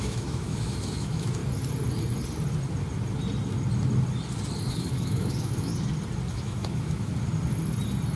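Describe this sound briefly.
Outdoor background noise with no calls from the nest.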